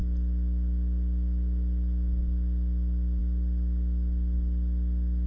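Steady electrical mains hum, a low drone with a ladder of overtones above it, unchanging throughout.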